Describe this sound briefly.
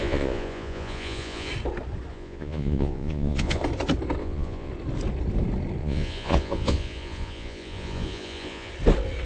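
Wind rushing over the microphone and tyres rolling as a gravel bike rides along a forest path.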